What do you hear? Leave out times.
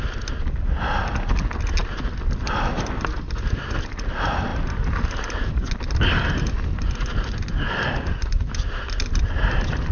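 Rocky Mountain Instinct full-suspension mountain bike rolling down a rough dirt trail: a steady rumble of tyres, chain and frame rattle and wind on the helmet camera.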